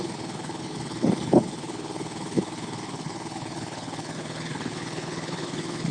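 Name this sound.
go-kart engine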